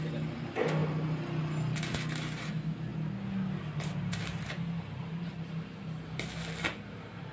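Stick welding on a steel gate frame at its guide wheel: a steady low arc buzz with irregular crackling and sputtering that flares up several times.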